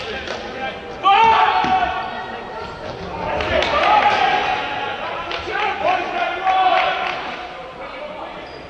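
Echoing sports-hall sound of an indoor ultimate frisbee game: players shouting on court over footfalls and shoe squeaks on the wooden floor. The loudest shout breaks in suddenly about a second in, with more calls around the middle.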